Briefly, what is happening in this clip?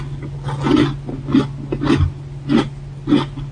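Mouth chewing a bite of an Oreo cookie stacked on crackers.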